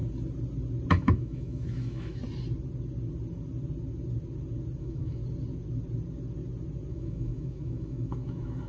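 Steady low hum of room tone, with two sharp clicks close together about a second in.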